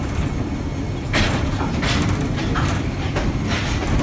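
Air-electric PCC streetcar running along the track, heard from the cab: a steady low rumble, with a string of sharp clicks and knocks starting about a second in.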